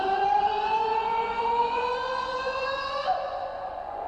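A male rock singer holding one long high note into the microphone, live through a concert PA, its pitch creeping slightly upward for about three seconds before it stops.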